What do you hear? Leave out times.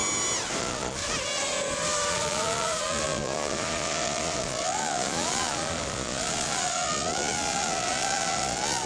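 Five-inch FPV racing quadcopter with Cobra 2204 2300kv brushless motors spinning 5x4x3 triblade props, heard from the onboard GoPro: a high motor-and-prop whine whose pitch follows the throttle.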